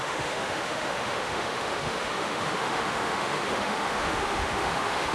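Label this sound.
river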